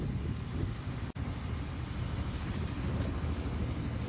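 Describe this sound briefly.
Wind buffeting the microphone over road and engine noise from a vehicle moving along a street, with a low, gusty rumble.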